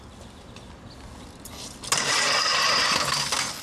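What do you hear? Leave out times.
Low outdoor background.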